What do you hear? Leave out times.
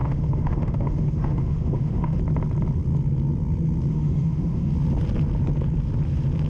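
Loud, steady rumble of mountain-bike tyres running fast over a gravel dirt road, with wind on the microphone and the bike and camera mount rattling over loose stones.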